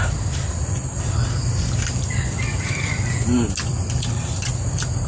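Steady high chirring of insects, with scattered small clicks from a man eating with his hands, and a short low rising-and-falling sound about two-thirds of the way through.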